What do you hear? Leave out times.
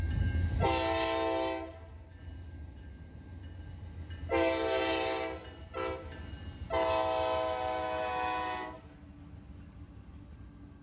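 Norfolk Southern diesel locomotive's multi-chime air horn blowing a series of blasts.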